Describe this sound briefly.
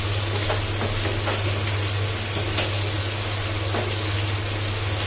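Spatula stirring and scraping pieces of chicken in thick masala in a non-stick frying pan, with a few light scrapes and knocks, over a steady low hum.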